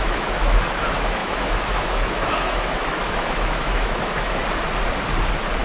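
Steady, even rushing hiss with a low rumble underneath.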